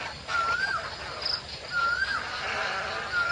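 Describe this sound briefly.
Egrets clamouring at their evening roost, a dense steady chorus of calls.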